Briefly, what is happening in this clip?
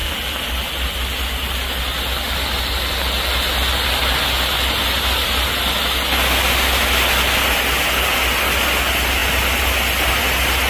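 Heavy downpour falling on forest foliage.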